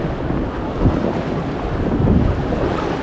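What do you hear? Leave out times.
Rushing river water around an inflatable raft entering a rapid, with wind buffeting the microphone.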